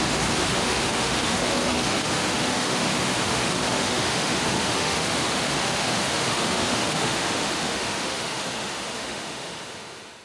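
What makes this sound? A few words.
waterfall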